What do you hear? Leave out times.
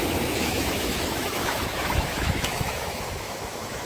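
Cars driving through deep floodwater: the rushing wash and splash of water pushed aside by the wheels, swelling as each vehicle comes close.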